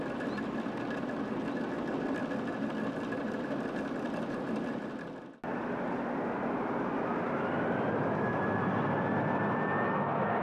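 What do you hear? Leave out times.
Airbus A321neo jet engines running with a steady whine and a high tone over a noisy rush. After a sudden cut, a Boeing 737-800's jet engines grow steadily louder with a rising whine.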